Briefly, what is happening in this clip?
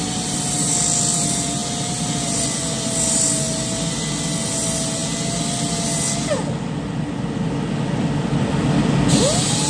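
Belt file sander grinding down the heads of steel spoke nipples in a motorcycle wire-spoke rim, a steady hiss over a motor whine that slowly drops in pitch as it bears on the metal.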